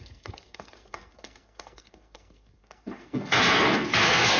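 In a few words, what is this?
footsteps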